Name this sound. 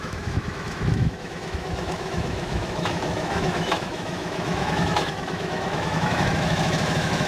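motorcycle engine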